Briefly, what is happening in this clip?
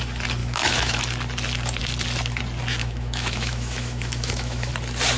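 Plastic packaging of a diamond painting kit crinkling and rustling as it is handled and opened.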